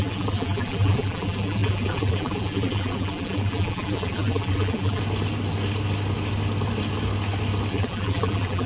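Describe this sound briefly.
Bosch Series 6 i-dos front-loading washing machine in its wash phase, the drum tumbling a load of fleece through water with a steady low motor hum and continuous swishing of water.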